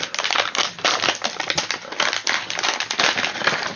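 A silver foil blind-box pouch being opened and crinkled by hand, a dense run of irregular crackles.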